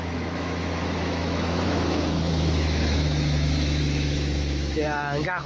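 A truck's engine and tyres as it passes close by, growing louder to a peak about two and a half to three and a half seconds in and then falling away, over a steady low engine hum.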